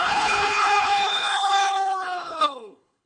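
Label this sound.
man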